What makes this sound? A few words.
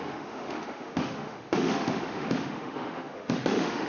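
fireworks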